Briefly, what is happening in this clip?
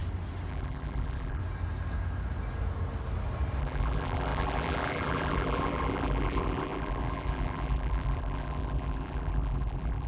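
Double-stack container well cars of a freight train rolling past on the rails.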